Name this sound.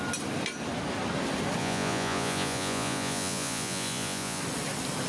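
cooking utensils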